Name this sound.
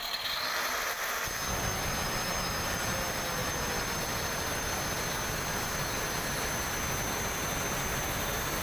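stone cutter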